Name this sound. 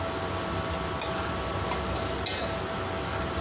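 hammer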